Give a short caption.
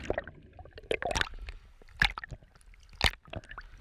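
Steady rush of wind and water at the surface.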